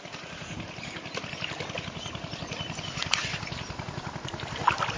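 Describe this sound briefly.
Water sloshing and splashing as hands grope through shallow, muddy water, with a few sharp clicks.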